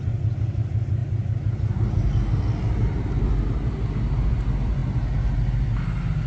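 Steady low rumble of a vehicle driving along a snow-covered road: engine and tyre noise.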